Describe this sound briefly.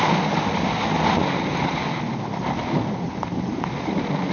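Wind noise and road rumble on a helmet-mounted GoPro's microphone while riding a road bike, a steady rushing noise with small rattles and clicks.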